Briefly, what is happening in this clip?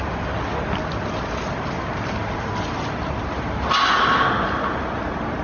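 A goat's hooves striking a galvanized welded-mesh fence panel as it rears up against it.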